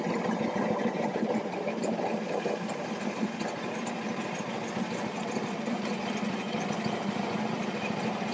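A boat engine running steadily at low revs, a continuous low hum.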